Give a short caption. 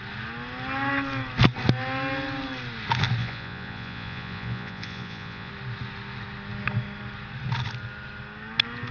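2008 Ski-Doo Summit 163 800 cc two-stroke snowmobile engine revving up and down over and over as the rider works the throttle in deep snow.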